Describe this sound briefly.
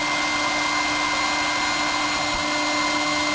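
CNC milling machine's spindle running at about 17,000 rpm with a 2 mm solid-carbide end mill cutting white plastic.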